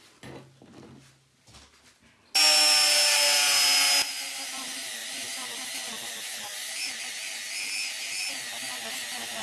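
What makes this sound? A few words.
rotary tool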